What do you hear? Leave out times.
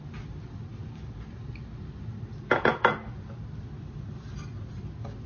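A glass baking dish set down on a countertop.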